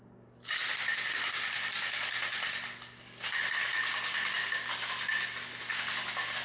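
Stainless-steel cocktail shaker shaken hard, its contents rattling fast inside the tin. It starts about a second in, stops briefly, then starts again.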